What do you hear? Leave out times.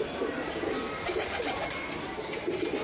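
Pigeons cooing.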